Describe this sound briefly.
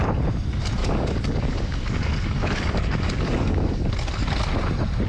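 Wind buffeting the microphone of a camera on a mountain bike descending a dry dirt trail at speed, with tyres rolling over loose dirt and stones and scattered knocks and rattles from the bike over bumps.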